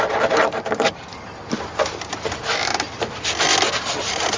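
Wad of paper tissue rubbed briskly over a plastic water jerry can, drying it around a leak. Scratchy rubbing comes in two spells with a pause in the middle.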